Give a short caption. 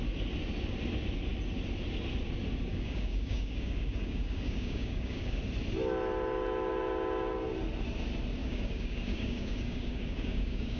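Passenger train's horn blowing long, long, short, long, the standard signal for a grade crossing, as the Amtrak train approaches with its silver bilevel cars. Under it runs the steady rumble of a double-stack freight train crossing the bridge overhead.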